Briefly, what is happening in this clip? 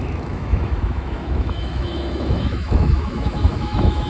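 Wind rushing over the microphone and road noise on a moving scooter, a dense, fluctuating rumble.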